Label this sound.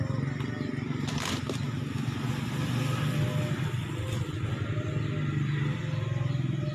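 rooster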